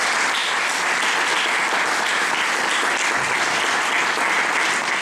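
Audience applauding, a steady dense clapping that fades out quickly near the end.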